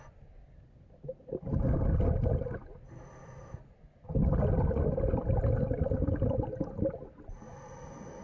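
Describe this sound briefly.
Scuba diver breathing through a regulator underwater.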